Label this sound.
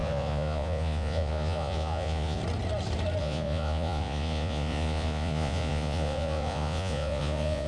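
race car engine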